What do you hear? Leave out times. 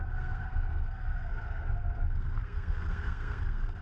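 BMW E36 Compact's 2.8-litre straight-six driven hard on track, heard through heavy wind buffeting on an outside-mounted microphone.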